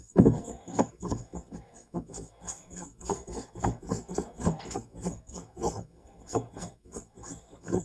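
Aftermarket shift knob and its thread adapter being twisted by hand onto a manual gear lever's threaded shaft: irregular short scraping and rubbing sounds, two or three a second, with a sharper knock about half a second in.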